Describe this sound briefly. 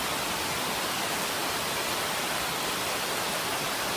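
Steady downpour of rain, an even hiss with a few soft low bumps.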